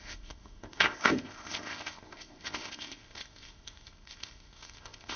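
Thin clear plastic bag around a pair of headphones crinkling and rustling as it is handled, with two sharp snaps about a second in.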